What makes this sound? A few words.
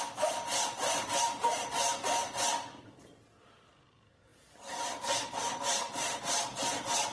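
hand saw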